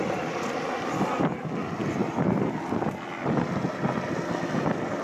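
Helicopter flying past at a distance, its rotor and engine a steady drone. From about a second in, wind buffets the microphone in irregular low gusts.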